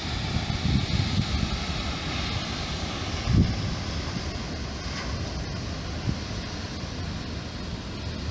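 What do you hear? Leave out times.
Surf breaking on a rocky shore, a steady wash of noise, with wind buffeting the microphone in low gusts.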